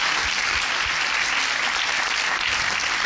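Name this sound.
audience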